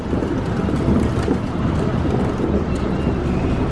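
Wind buffeting the camera microphone: a steady, choppy low rumble.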